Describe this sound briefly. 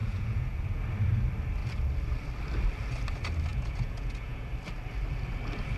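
Rowing eight under way: water rushing along the hull and wind buffeting the microphone in a steady low rumble, with a few sharp clicks from the oars working in their gates.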